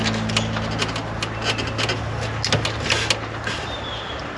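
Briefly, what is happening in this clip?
Small, irregular plastic clicks and scrapes of hands working pins and terminals into an automotive wiring connector.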